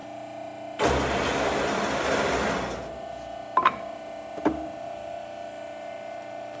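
Wood door assembly machine humming steadily, with a loud rush of noise lasting about two seconds starting about a second in, followed by two sharp clicks or knocks about a second apart.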